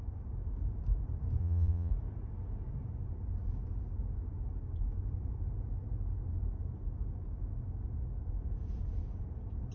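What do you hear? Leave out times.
Steady low road and tyre rumble inside the cabin of a Tesla electric car while it drives.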